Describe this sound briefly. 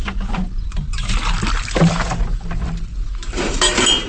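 Glassware or crockery clinking: scattered light knocks.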